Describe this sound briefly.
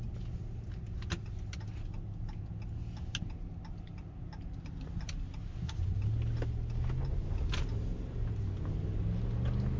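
Dodge Ram 1500's 5.7-litre Hemi V8 heard from inside the cab, running at low speed.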